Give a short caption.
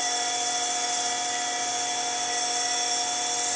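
Small lathe motor running with a steady whine while a ring on a mandrel is wet-sanded with polishing paper.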